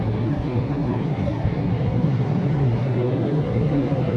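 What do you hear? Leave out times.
Mercedes-Benz OF-1724 bus's OM 926 LA inline six-cylinder diesel engine running steadily, heard from inside the bus.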